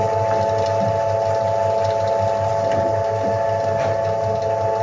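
Electric motor of a cylinder proof press running steadily, turning the inking rollers to spread ink: a constant machine hum.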